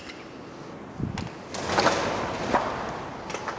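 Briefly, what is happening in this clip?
Footsteps scuffing and knocking on a debris-strewn concrete floor over a steady hiss.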